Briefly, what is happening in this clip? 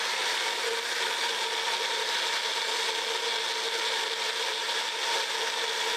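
Countertop blender running steadily at full speed, blending fruit and almond milk into a smoothie.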